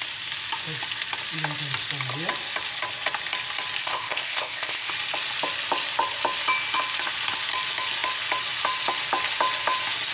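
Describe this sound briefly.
Sliced onion, garlic, celery, carrot and potato sizzling in olive oil in a frying pan while a wooden spoon stirs them, knocking and scraping against the pan.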